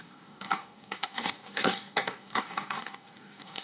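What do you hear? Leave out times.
Yu-Gi-Oh trading cards flipped through by hand beside their opened foil booster-pack wrapper, with light crinkling: a run of irregular sharp snaps and ticks.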